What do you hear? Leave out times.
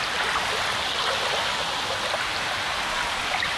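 Small lake waves lapping and splashing at a reedy shore.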